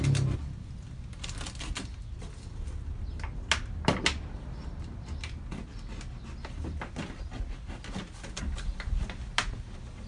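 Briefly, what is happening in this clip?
A large PET plastic water bottle being cut and worked with a hand tool: irregular clicks and crackles of the stiff plastic.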